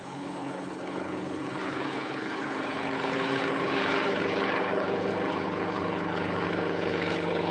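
Propeller aerobatic plane's piston engine running, its note shifting up and down in pitch as the plane manoeuvres. Near the end, bell-like ringing tones come in.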